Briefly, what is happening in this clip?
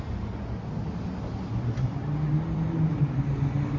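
Street traffic.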